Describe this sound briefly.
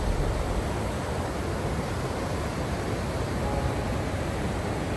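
Steady roar of a tall waterfall: water plunging and crashing, an even rushing that holds constant without breaks.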